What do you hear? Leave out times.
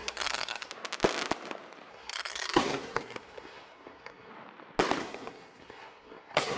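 Weco 'Hurricane' firework cake (item 7335) firing shot after shot.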